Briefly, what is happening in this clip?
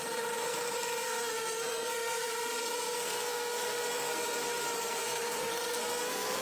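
FPV quadcopter's electric motors and propellers whining steadily, the pitch rising and falling with the throttle as it manoeuvres, several motors at slightly different pitches.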